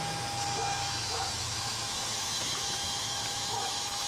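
Small electric fan running steadily in the outlet duct of a homemade downspout solar air heater, blowing warm air: an even airy hiss with a thin steady whine.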